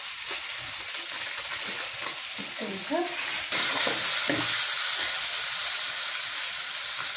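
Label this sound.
frying food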